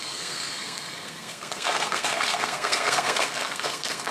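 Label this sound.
shaving lather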